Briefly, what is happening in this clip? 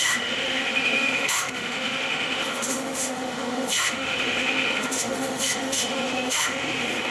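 A hand-fed ISCAR cutoff tool parting off brass in a spinning Clausing lathe.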